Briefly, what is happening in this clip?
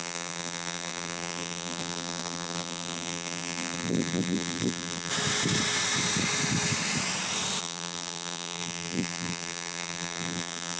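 Blade 450 electric RC helicopter in flight: the steady whine of its electric motor and gears with the whir of the rotors. The tone wavers slowly as the helicopter moves.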